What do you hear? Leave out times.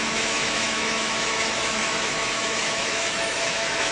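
Hydraulic cardboard baler line running: a steady machine hum over a broad hiss.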